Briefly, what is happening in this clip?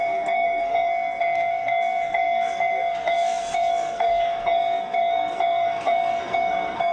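Japanese level-crossing alarm ringing in rapid, even strokes.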